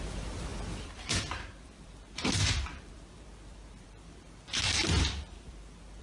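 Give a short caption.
Two huskies sparring, one pawing and swatting at the other in its dog bed.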